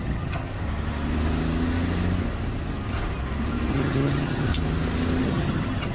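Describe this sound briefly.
Truck engine pulling up through the gears, heard from the cab.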